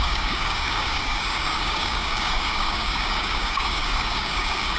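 Water rushing steadily out of a row of concrete culvert pipes and spilling into a shallow river pool, an even, unbroken rush.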